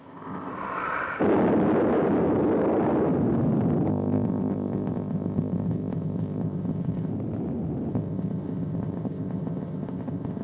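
Sound of the Zebra atomic test blast arriving: a sudden loud boom about a second in, followed by a long rolling rumble.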